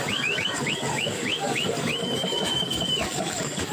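A whistle blown in quick short rising chirps, about four or five a second, then held in one long steady blast for about a second, before the chirps resume near the end. Drum beats and crowd noise run underneath.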